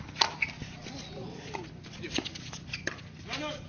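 Pickleball paddles hitting the plastic ball during a rally: a run of sharp pops, each a second or less apart.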